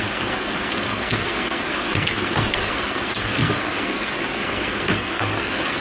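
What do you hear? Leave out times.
Scattered light clicks and taps of small plastic drink bottles knocking against each other and the plastic fridge door shelf as they are set in, at irregular intervals over a steady background hiss.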